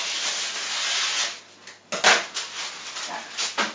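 Baking paper rustling as it is handled over a baking tray, followed by a sharp knock about two seconds in and a lighter one near the end.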